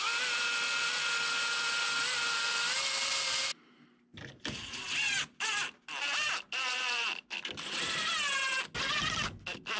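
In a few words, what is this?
cordless drill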